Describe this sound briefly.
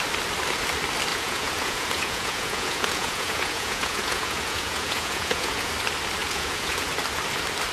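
Steady rain falling, an even hiss with many scattered sharper drop ticks.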